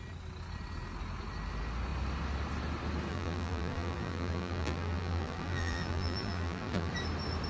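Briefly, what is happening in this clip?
Heavy diesel engines of a bulldozer and dump truck running steadily at work.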